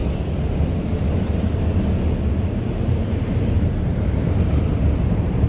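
A pack of slingshot race cars running on an indoor arena track, their engines blending into one loud, steady drone.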